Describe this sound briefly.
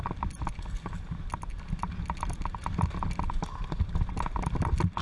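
Mountain bike rattling hard over railway sleepers and ballast: a fast, uneven clatter of knocks over a steady low rumble.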